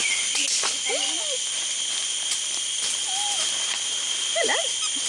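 Steady high drone of forest insects, with a sharp snap about a second in, a fainter click later, and a few brief soft calls that rise and fall in pitch.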